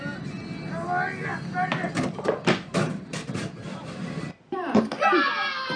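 Voices from a video clip, then a run of sharp knocks about halfway through. After a brief gap, another voice begins near the end.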